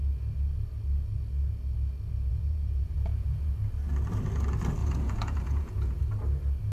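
A deep, steady rumbling drone, with faint clicks and a soft hiss rising over it from about four seconds in.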